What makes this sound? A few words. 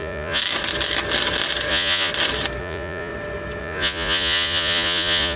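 welder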